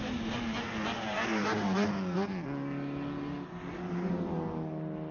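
A race car's engine passing at speed, loudest about one and a half seconds in, its note wavering and then dropping in pitch about two and a half seconds in as it goes by, followed by a steadier engine drone.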